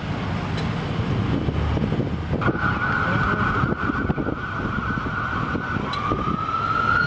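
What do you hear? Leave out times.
A siren sounding.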